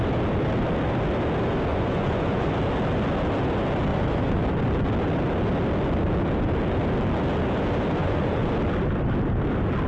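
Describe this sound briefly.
Loud, steady wind buffeting on the microphone of a camera mounted outside the car door, over the engine and tyres of a 2009 Volkswagen GTI being driven hard on an autocross course.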